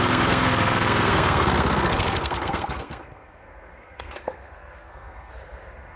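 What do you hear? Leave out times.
Wolf TB46B walk-behind lawn mower's four-stroke engine running steadily on its own fuel supply after its carburettor was cleaned.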